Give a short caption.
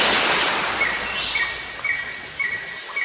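Small birds chirping.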